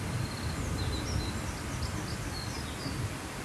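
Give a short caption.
A small songbird singing phrases of quick, high, repeated chirping notes, over a low, steady rumbling background noise.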